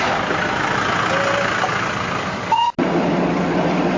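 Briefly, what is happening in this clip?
Darjeeling Himalayan Railway steam locomotive hissing steam, mixed with steady street traffic noise and a few short horn toots.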